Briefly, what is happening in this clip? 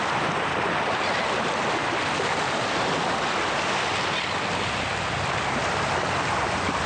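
Small surf breaking and washing up on a sandy beach, a steady rushing wash, with wind buffeting the microphone.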